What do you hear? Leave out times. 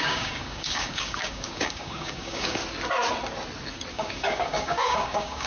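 Close-up eating sounds: chewing and sharp clicks from chopsticks and food.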